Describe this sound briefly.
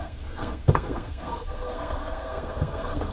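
Rod-wrapping machine laying thread onto a fishing rod blank for a decorative wrap, with the thread carriage sliding along its metal rail: a steady low hum and a wavering whir, broken by a few sharp clicks.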